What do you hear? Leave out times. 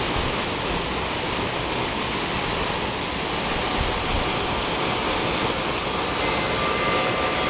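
Waterfall pouring down a rock face into a pool: a loud, steady, unbroken rush of falling water.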